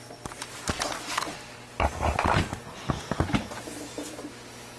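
Handling noise: a scattered series of light clicks and knocks from equipment and test leads being moved about, busiest about two to three and a half seconds in.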